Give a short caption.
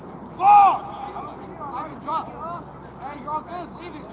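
Young men's voices calling out across an open sports field over steady background noise.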